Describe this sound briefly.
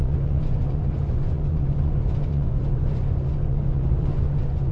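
A semi-truck's diesel engine and road noise heard from inside the cab at steady cruising speed: an even, unchanging drone with a steady low hum.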